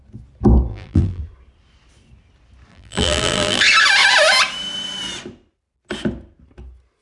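Cordless drill/driver driving a screw through a wooden coat-rack board into a pine-board wall for about two and a half seconds, its motor whine loudest in the middle of the run. A few light knocks come before it and one after.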